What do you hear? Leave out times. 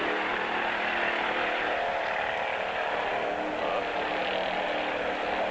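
Off-road vehicle engine running, its pitch wavering up and down as it is revved.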